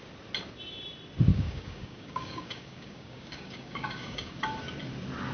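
A metal spoon clinking and scraping against a stainless steel bowl while spooning melted chocolate, with several short metallic rings. A dull thump about a second in is the loudest sound.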